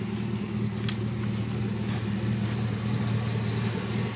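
A vehicle engine idling with a steady low hum, with a single short click about half a second in.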